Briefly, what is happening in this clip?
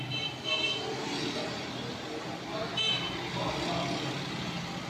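Road traffic running steadily.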